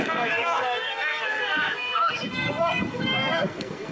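Several voices shouting and calling out over one another during soccer play, loudest a little over two seconds in and dropping away near the end.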